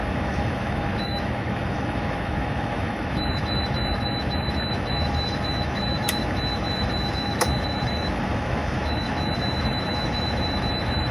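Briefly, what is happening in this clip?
Dreo ceramic tower space heater's fan blowing steadily with a faint steady whine.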